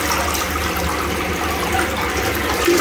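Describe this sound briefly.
ALEX siphon toilet flushing: water rushes into the bowl and swirls down the drain.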